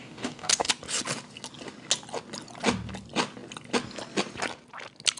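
Close-miked chewing of raw yellowtail (bangeo) sashimi, a run of irregular wet mouth clicks and smacks.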